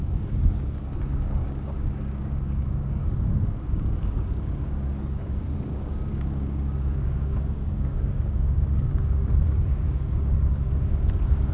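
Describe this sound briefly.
Steady rumble of wind and road noise while travelling along a road, with a low even hum underneath.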